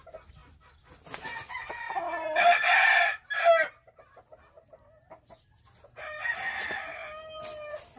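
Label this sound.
rooster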